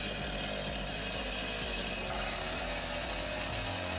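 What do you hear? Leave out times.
Petrol chainsaw running at high revs and cutting into a wooden pallet board, loud and steady.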